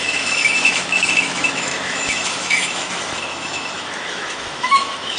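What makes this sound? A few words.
dog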